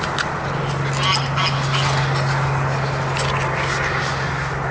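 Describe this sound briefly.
Light hard-plastic clicks and handling noise from a red plastic extension-cord connector being fitted around two joined plugs.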